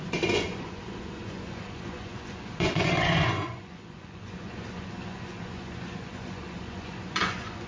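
Glass pot lid and cookware clattering: a short clink about half a second in, a louder rattling clatter lasting most of a second around two and a half seconds in as the glass lid is set down on the worktop, and another short clink near the end.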